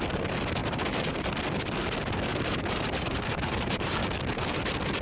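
Heavy wind buffeting the microphone of a camera on a moving motorcycle at road speed, a steady loud rush with the motorcycle running underneath.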